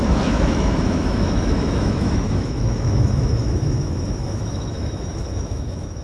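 Airliner cabin noise: a steady rumble of engines and airflow with a thin high whine above it, fading out over the last few seconds.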